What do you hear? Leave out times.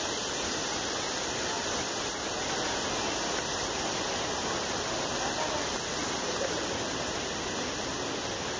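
Waterfall rushing, a steady even noise that holds the same level throughout.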